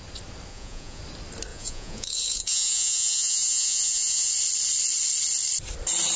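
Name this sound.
wind-up toy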